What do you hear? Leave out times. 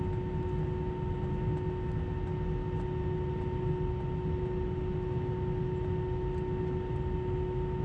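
Airbus A319 cabin noise while taxiing: a steady low rumble from the engines at idle, with two steady humming tones, one low and one higher, over it.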